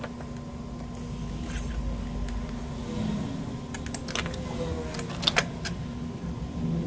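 Light clicks and taps of small hand tools working a thin wire at a headphone speaker, over a steady low hum. The loudest is a quick pair of clicks a little past halfway.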